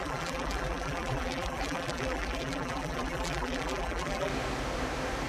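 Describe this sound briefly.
Electric multiple unit moving slowly away along the station tracks, heard as a steady rushing noise that stays at one level with no distinct clicks or tones.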